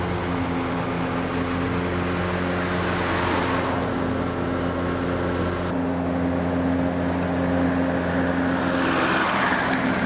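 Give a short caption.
Steady drone of construction-site machinery running, several fixed low tones held without change.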